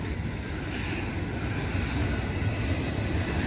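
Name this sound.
freight train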